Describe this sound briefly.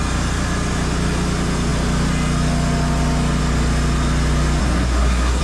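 John Deere 110 loader-backhoe's diesel engine running under load while its loader handles a heavy oak log.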